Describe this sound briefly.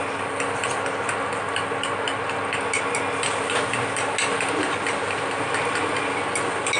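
A metal fork stirring a cornstarch-and-water slurry in a glass bowl, its tines clinking irregularly against the glass. This is the slurry being mixed to thicken a sauce.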